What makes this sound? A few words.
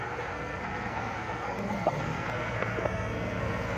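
dump truck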